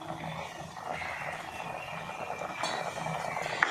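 A plastic spatula stirring thick coconut mango curry in a pan, with one sharp clink a little before the end.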